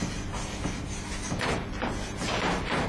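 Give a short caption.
Chalk writing on a blackboard: clusters of short scratching and tapping strokes, with brief pauses between groups.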